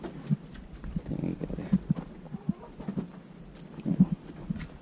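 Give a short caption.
Domestic chickens clucking now and then, among scattered knocks and low thumps.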